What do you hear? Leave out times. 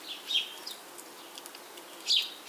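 Small songbirds chirping.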